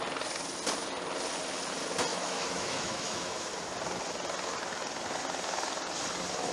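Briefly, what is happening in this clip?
Bell Twin Huey helicopter, a twin-turbine machine, running at power as it lifts off and hovers away. A steady high turbine whine sits over the dense sound of the rotor and engines, with a few faint clicks.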